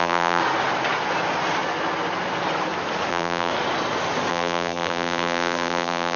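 A motor vehicle going by: a steady engine rumble with road noise, loudest at the start and easing off.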